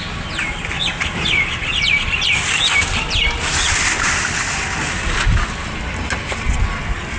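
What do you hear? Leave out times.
A few sharp clicks from crisp fuchka puri shells being handled and cracked, with a plastic bag rustling.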